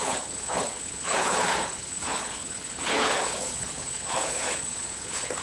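Rustling swishes of long hair being stroked and smoothed around the head by hand, about six irregular strokes, each lasting under a second.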